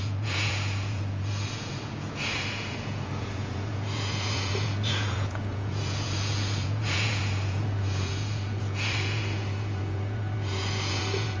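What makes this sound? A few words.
breathing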